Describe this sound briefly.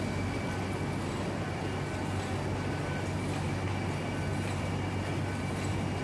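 Kraft paper bag making machine running steadily: a dense, rapid mechanical clatter over a low hum, with a faint high whine.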